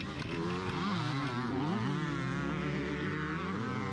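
Several two-stroke motocross bike engines revving together, their pitches rising and falling and overlapping.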